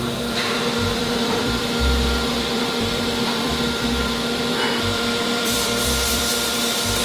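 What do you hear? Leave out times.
Steady hum of plastic injection moulding machinery.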